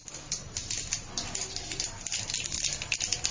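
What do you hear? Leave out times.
Mustard and cumin seeds spluttering in hot oil in a small tempering pan: a dense, crackling run of pops over a hiss that grows busier, the sign that the oil is hot and the seeds are popping.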